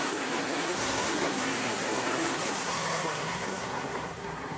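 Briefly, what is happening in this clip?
Vehicle engine revving up.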